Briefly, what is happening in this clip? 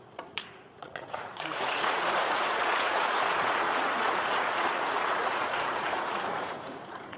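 A few sharp clicks of cue and pool balls.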